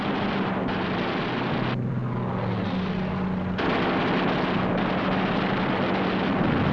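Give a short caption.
Fighter plane's piston engine droning steadily.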